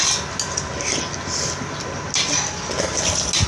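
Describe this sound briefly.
Metal spoon and ceramic bowl clinking as gruel is eaten: scattered sharp clinks and a few soft knocks.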